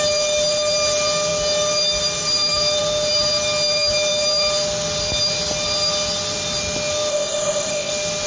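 High-speed spindle of a DATRON M8 Cube CNC milling machine running steadily with a high-pitched whine as a long insert cutter rough-machines the part. A couple of faint ticks come about five seconds in.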